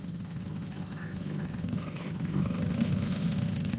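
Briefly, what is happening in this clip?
A motorcycle approaching and passing close.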